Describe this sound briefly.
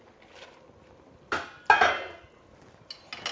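Metal clatter and clinks against a stainless steel pot as savoy cabbage leaves are pushed down into boiling water with metal tongs to blanch them.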